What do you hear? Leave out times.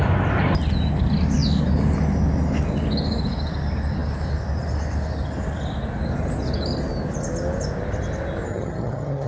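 A plane flying overhead.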